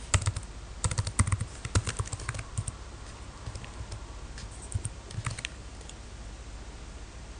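Typing on a computer keyboard: a quick run of keystrokes over the first three seconds, a few more around five seconds in, then the typing stops.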